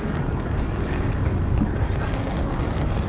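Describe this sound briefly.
Vegetable kebabs sizzling over a charcoal grill.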